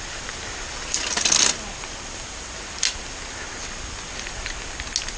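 Mountain bike rolling over a loose gravel road: tyres on stones with a low rumble, broken by sharp clicks and a short rattle from the bike and the gravel, five or so clicks spread through.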